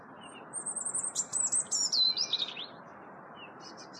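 A small songbird sings one phrase starting about a second in: a high, thin trill, then a run of notes falling in pitch, lasting about two seconds. A steady faint hiss runs underneath.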